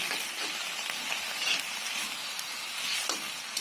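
Ground pork, basil and vegetables sizzling in a wok while being stirred with a spatula, with a few sharp clicks of the spatula against the pan, the loudest about three seconds in.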